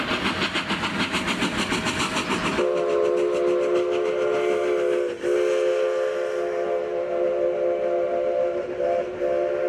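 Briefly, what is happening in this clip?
Narrow-gauge steam locomotive working with rapid, even exhaust chuffs.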